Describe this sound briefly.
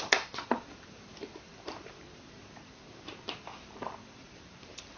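A person taking a drink.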